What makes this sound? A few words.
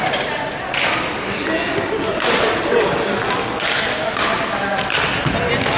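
badminton racket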